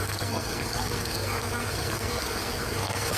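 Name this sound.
insect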